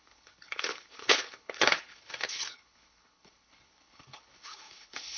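Packaging torn open by hand: several quick rips of fibre-reinforced packing tape and cardboard wrapping, the loudest in the first half, then lighter crinkling near the end.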